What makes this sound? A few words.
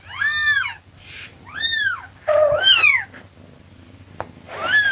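kitten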